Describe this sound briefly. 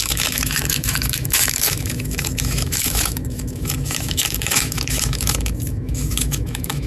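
A 2022 Topps Heritage baseball card pack's wrapper being torn open and peeled back by hand: crackling rips and crinkles coming in several bursts.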